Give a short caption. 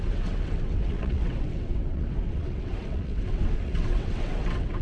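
Hurricane-force wind and heavy rain buffeting a moored sailboat: a steady rush with a low rumble of wind on the microphone, swelling in gusts, and scattered rain hits crackling on the boat's canopy.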